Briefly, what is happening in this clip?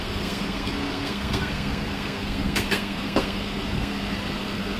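Steady mechanical hum with a constant low drone, like a fan or motor, under a wash of background noise. A few light, sharp clinks of a serving spoon or utensils sound now and then.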